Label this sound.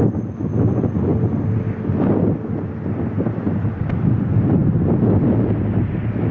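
jet engine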